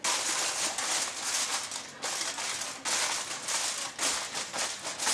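Aluminum foil crinkling and crackling in uneven bursts as it is pressed and crimped over a roasting pan to tent it.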